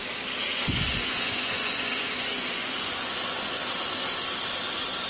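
Kitchen tap running steadily into a sink, turned off just at the end, with a couple of faint knocks early on.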